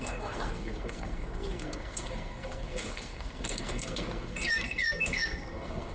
汐止火車站, New Taipei City - At the train station
New Taipei City, Taiwan, 4 November 2012